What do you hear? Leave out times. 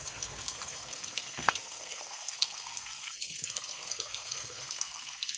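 Thin streams of water trickling and dripping off a limestone rock overhang onto rock and a shallow pool, a steady splashing made up of many small drops.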